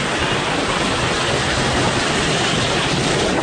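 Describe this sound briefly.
Steady road-traffic noise on a wet city street, engines and tyres.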